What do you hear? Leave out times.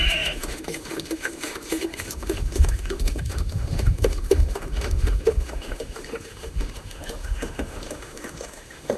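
Premixed two-stroke fuel pouring from a can into a chainsaw's fuel tank, a faint trickle whose pitch rises slowly as the tank fills.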